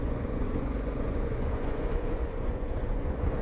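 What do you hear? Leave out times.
BMW G 310 GS single-cylinder engine running steadily as the motorcycle rolls slowly through stalled traffic.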